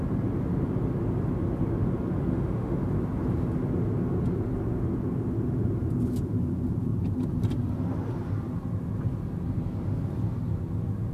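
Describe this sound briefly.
Car driving at road speed on a country road: steady rumble of tyres and engine with wind noise.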